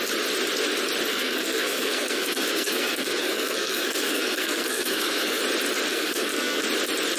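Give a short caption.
A rain ambience track: steady rainfall with scattered small drop ticks, even in level throughout and with no low rumble.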